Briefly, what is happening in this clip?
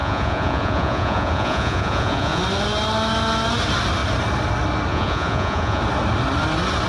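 Aerial ladder fire truck running loud and steady while its ladder is worked.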